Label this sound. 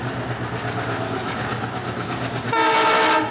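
diesel train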